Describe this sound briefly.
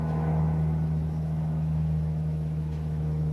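A steady low hum, with a few faint small clicks.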